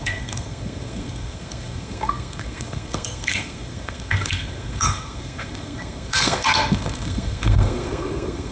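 A serval kitten's paw splashing in shallow water in a glass baking dish as it swipes at goldfish: faint, scattered splashes and drips, the loudest pair about six and a half seconds in, followed by a soft low thump.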